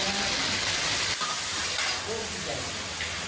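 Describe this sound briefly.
Meat skewers deep-frying in hot oil in a cast-iron kazan: a steady sizzle.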